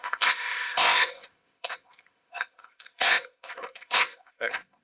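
Cordless impact driver run in about four short bursts, driving bolts into an oil pan assembly, with smaller clicks of bolts and bit between. The loudest burst comes about a second in.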